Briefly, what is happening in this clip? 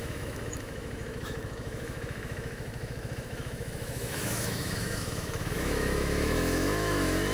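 Motorcycle engine running at highway speed over a steady road rumble.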